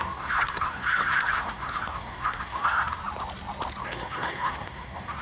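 A skipping rope slapping concrete with sharp, irregularly spaced ticks, along with shoe taps and scuffs from quick jump-rope footwork.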